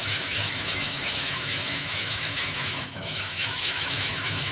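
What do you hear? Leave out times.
Rice being washed by hand in water in a stainless steel bowl: a steady swishing and scrubbing of the grains.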